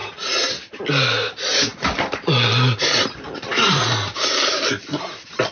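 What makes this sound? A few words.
breathing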